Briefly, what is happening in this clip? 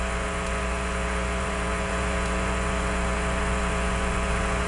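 Steady electrical hum with static hiss on an open Apollo air-to-ground radio loop between transmissions, with several fixed tones and a couple of faint clicks.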